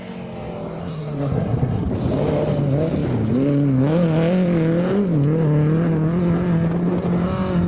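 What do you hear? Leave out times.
Several rally cars in turn, driven hard on a gravel stage: engines rev up and drop back through the gears as each car approaches and passes.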